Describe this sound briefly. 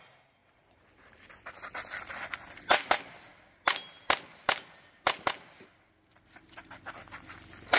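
Competition pistols fired through a USPSA stage.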